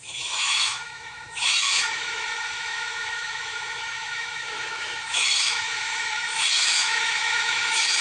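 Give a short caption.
Compressed air hissing through a tyre-inflator gun and hose into an OMC stern-drive lower unit, pressurising it for a leak test.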